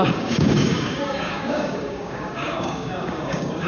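A short burst of voice, then a single sharp thud on the rubber gym floor about half a second in. After that only low room sound with a few light knocks.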